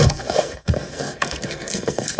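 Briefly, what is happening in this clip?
Packing tape on a cardboard shipping box being cut and pulled open.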